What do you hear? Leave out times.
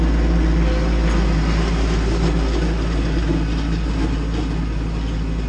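Kubota B2601 compact tractor's three-cylinder diesel engine running steadily under load while clearing snow.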